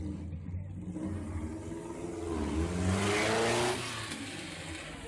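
A tube-frame carcacha race car's engine running, then revved as the car pulls away, rising in pitch to its loudest about three to four seconds in before dropping off. The sound cuts out for a moment near the end.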